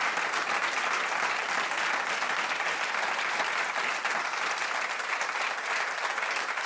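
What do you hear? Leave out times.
A roomful of people applauding steadily.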